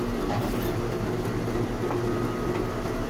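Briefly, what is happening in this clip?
Steady mechanical hum in a small workroom.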